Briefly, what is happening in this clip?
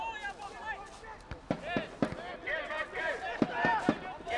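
An amateur football match heard from the sideline: players' shouts and calls across the pitch, with the sharp knocks of the ball being kicked now and then.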